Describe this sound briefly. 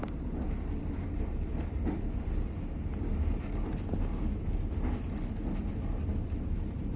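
Passenger train carriage running along the line, heard from inside: a steady low rumble of the wheels on the rails, with scattered sharp clicks.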